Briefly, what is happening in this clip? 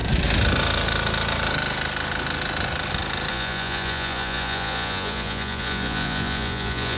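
Sears Suburban garden tractor's 6 hp single-cylinder diesel running steadily as it pushes a snow plow blade through heavy snow.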